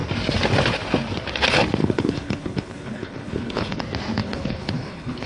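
Irregular crackling and rustling of a thin plastic sheet close to the microphone, densest in a burst of crackles about one and a half seconds in, then thinning to scattered ticks.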